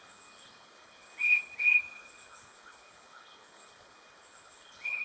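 A songbird whistling short upslurred notes in pairs, two pairs in all, over faint high chirps of other birds and a soft outdoor hiss. The sound cuts off abruptly just before the end.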